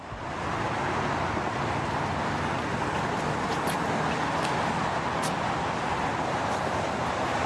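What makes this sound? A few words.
traffic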